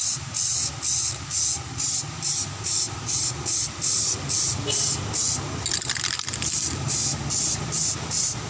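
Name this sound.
spray paint can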